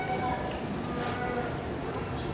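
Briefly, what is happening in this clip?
Indistinct voices of people talking in the background, over a steady crowd-and-room noise.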